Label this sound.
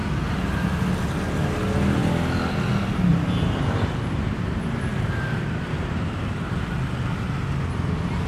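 traffic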